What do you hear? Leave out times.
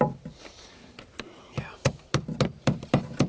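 Estwing claw hammer tapping on the metal drip edge and trim along a deck ledger board. A few separate knocks come first.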